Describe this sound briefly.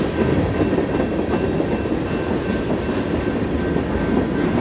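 Freight cars of a passing train rolling by.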